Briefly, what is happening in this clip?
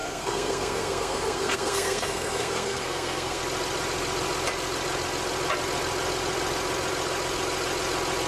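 Tractor engine running steadily.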